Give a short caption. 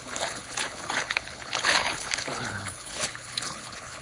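Footsteps and dog paws on loose river cobbles.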